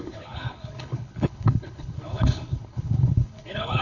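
Voices of people talking in the background, with a few scattered sharp knocks, the loudest about two and a half seconds in.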